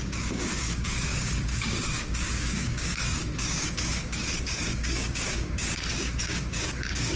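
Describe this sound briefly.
Krylon Farm & Implement aerosol spray paint can hissing in repeated short and longer bursts as paint is sprayed onto the metal mailbox.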